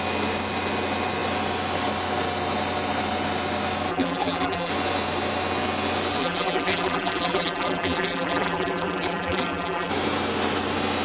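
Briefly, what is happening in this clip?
Loud, steady drone of a squid-fishing vessel's onboard machinery, a constant low hum under an even hiss of running engine and fans.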